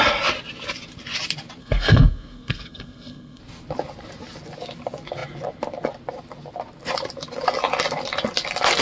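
Paper and foil card packaging being handled: a short rustle at the start, a dull thump about one and a half seconds in, then denser crinkling and rustling with sharp clicks near the end.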